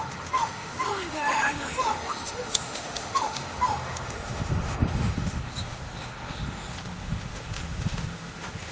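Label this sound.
dog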